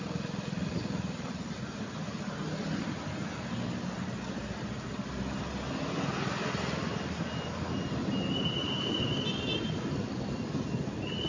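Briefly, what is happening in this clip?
Motorcycle engine running steadily while riding in town traffic, heard from the bike itself.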